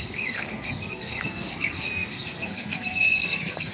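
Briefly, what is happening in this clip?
Birds chirping.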